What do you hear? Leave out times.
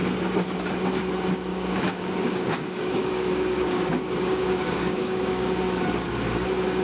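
Ditch Witch SK900 mini skid steer's engine running steadily under load as it digs, with a few sharp knocks over the engine noise.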